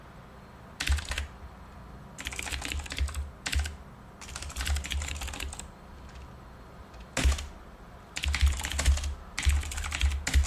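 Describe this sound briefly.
Typing on a computer keyboard: runs of quick keystrokes broken by short pauses.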